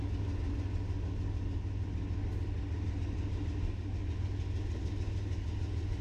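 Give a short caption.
Diesel locomotive running steadily while the train rolls along the track: a continuous low rumble with a steady hum.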